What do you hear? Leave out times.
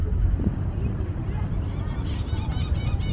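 Outdoor park ambience: a steady low rumble of wind on the microphone and distant traffic, with faint far-off voices.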